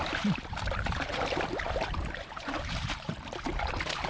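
Shallow stream water splashing and sloshing in quick irregular bursts as bare hands grab and scrabble at a fish wedged under a rock, over the steady running of the stream.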